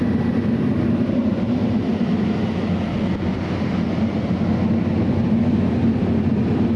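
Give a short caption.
Old HVAC system running with its high-velocity fan: a loud, steady rush of air and machine noise with a low hum underneath.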